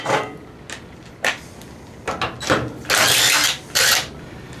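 Cordless impact driver hammering in short bursts, about three seconds in and again just after, backing out a bolt that holds the shroud on a small engine, with a sharp click near the start.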